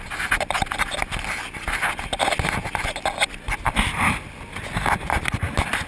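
Handling noise from the camera being gripped and moved: a run of irregular knocks, taps and rubbing against the camera, with the loudest knocks near the end.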